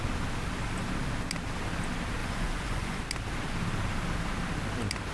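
Computer mouse button clicking four times at an even pace, about every second and a half to two seconds, placing the points of a line drawing. A steady low hum runs underneath.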